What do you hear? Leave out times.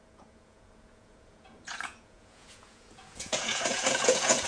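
Wire whisk beating a thin egg, sugar and milk mixture in a mixing bowl.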